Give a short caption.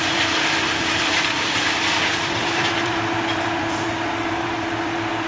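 Ballast regulator working along the track with its rotating broom sweeping ballast stones: a steady engine note under a loud, continuous hiss of brushed rock.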